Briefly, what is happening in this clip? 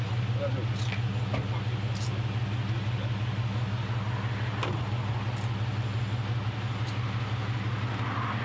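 A vehicle engine idling steadily close by: an even low hum that holds the whole time.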